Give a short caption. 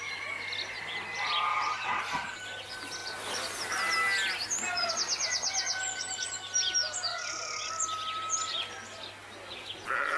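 Farmyard sounds of roosters crowing, hens clucking and small birds chirping.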